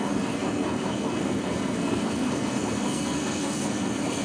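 Diesel engine of a KAMAZ truck-mounted crane running steadily while the crane holds a concrete block on its hook.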